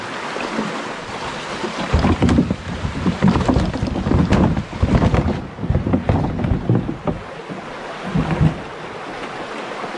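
Shallow river water rushing over rocks, with dull knocks and scrapes of the canoe's plastic hull against the rocks as the paddler climbs out and holds it by the bow line, in a run from about one and a half to four and a half seconds in and again near the end.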